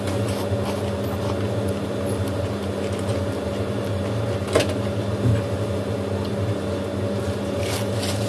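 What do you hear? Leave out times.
A steady low machine hum made of several fixed tones.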